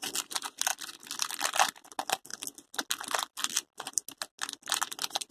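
A small foil blind-bag wrapper crinkling in the fingers as it is opened and the toy is pulled out, a rapid, irregular run of sharp crackles.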